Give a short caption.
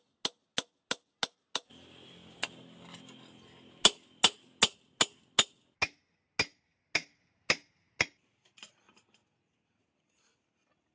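Hand hammer striking a red-hot spring-steel cleaver blade on a steel post anvil while forging it to shape.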